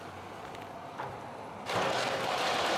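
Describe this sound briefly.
Excavator demolishing a shingled wooden roof: repeated bursts of crunching, cracking and breaking wood and roofing over the machine's steadily running engine.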